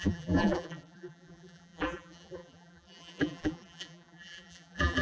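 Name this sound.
rattan weaving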